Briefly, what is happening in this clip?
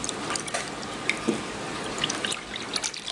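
Watery molasses mixture being stirred and scooped in a bowl with a stainless steel measuring cup: liquid sloshing and dripping, with sharp clicks of the cup against the bowl, in runs broken by a few brief pauses.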